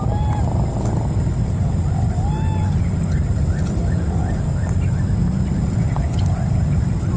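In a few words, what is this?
monkey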